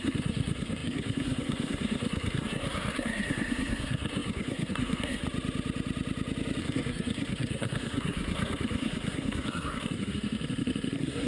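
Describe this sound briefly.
Motorcycle engine running at low speed with a steady, rapid exhaust pulse as the bike rolls slowly over gravel and grass.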